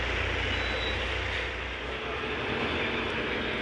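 Steady engine and road noise heard inside a moving city bus. The deep engine hum eases off about halfway through.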